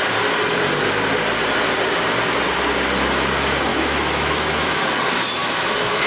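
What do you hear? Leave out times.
Steady, loud machinery noise with a low rumble that shifts in pitch, and scattered clinks and knocks.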